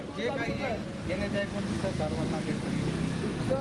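Several men talking over one another, with the low, steady running of idling truck engines underneath.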